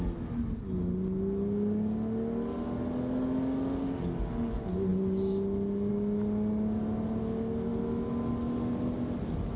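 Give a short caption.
Car engine heard from inside the cabin, rising in pitch as the car accelerates, with several upshifts where the pitch drops suddenly.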